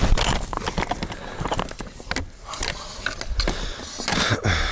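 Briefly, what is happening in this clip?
Small kindling fire in a stone ring crackling and popping, a long run of sharp snaps. Later come louder rustling and a few heavy knocks.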